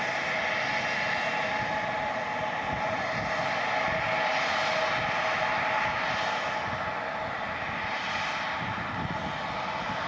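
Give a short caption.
Embraer 175 jet's twin turbofan engines (GE CF34-8E) running at taxi power while the airliner taxis and turns. They make a steady whine of several held tones over a rushing hiss.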